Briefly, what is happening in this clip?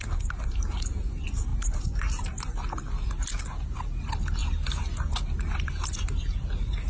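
A baby macaque biting into and chewing juicy fruit close to the microphone: a run of short, irregular wet clicks and crunches, over a low steady rumble.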